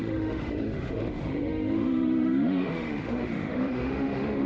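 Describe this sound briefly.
Motocross bike engine revving up and down repeatedly as the throttle is opened and closed on the track.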